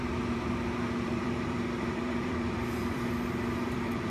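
Steady machine hum with two level tones, from the biosafety cabinet's blower and the vacuum aspirator running while culture medium is drawn off a flask.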